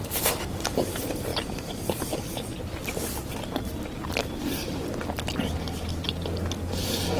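A man biting into and chewing a batter-coated chicken lollipop, with close-up mouth sounds and a scatter of small clicks and snaps as he eats.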